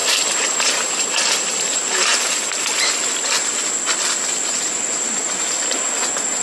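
Dry leaf litter crackling and rustling in short scattered snaps as macaques move over the forest floor, mostly in the first three seconds. Underneath, a steady high-pitched insect drone.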